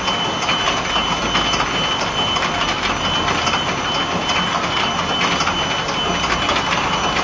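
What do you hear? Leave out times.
Ilyushin Il-14T's Shvetsov ASh-82T radial engine being cold-cranked by its starter with no ignition, the propeller turning over: a steady high starter whine over a dense clatter of mechanical clicks.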